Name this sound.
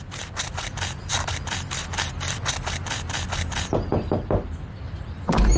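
footsteps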